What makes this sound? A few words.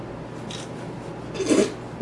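whipped cream can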